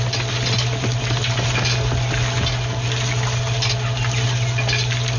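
A small electric motor hums steadily as it drives a miniature shaking sieve. Grit and small pebbles scratch and tick on the wire mesh as a little scoop pushes them around.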